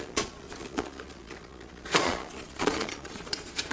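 A cardboard collectible-figure box being handled and opened by hand: a string of taps, scrapes and short rustles, the loudest a longer scrape about two seconds in.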